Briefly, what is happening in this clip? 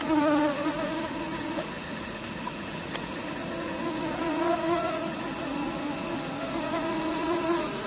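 Steady high-pitched trilling of crickets in the evening, with a flying insect whining close by now and then, its pitch wavering.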